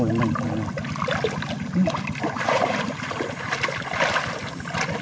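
Shallow muddy water splashing and sloshing in irregular bursts as hands grope through it for fish.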